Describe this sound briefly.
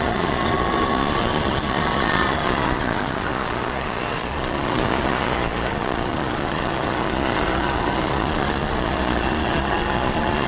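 Honda Cadet kart's single-cylinder four-stroke engine at racing speed, heard onboard: the revs climb along the straights and fall away into the corners.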